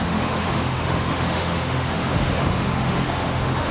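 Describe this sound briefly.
Wind buffeting the microphone over choppy water slapping and splashing, with a steady low rumble underneath.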